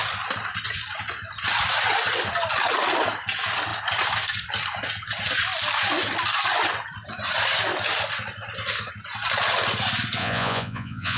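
Shovels and hoes scraping and chopping through wet gravel and mud in irregular strokes, with an engine running steadily underneath that grows louder over the last couple of seconds.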